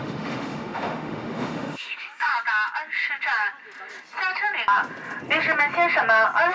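Steady running noise of a moving train heard inside the carriage, cut off abruptly about one and a half seconds in. A high-pitched voice then talks in quick bursts, louder than the train noise.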